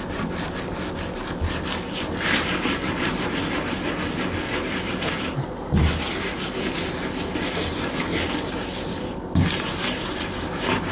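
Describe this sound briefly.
Half a lemon scrubbing coarse kosher salt into an end-grain wooden cutting board: a continuous rubbing.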